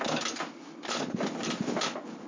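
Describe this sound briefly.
Handling noise from the camera being picked up and repositioned.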